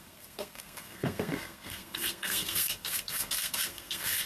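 Bristle paintbrush scrubbing paint across a sheet of card in quick, repeated back-and-forth strokes that start about two seconds in, after a couple of light knocks.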